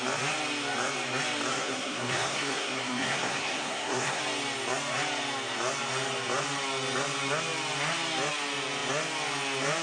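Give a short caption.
Several small motorcycle engines revved over and over together, their pitch climbing and falling back in quick, overlapping blips with a buzzy, saw-like tone.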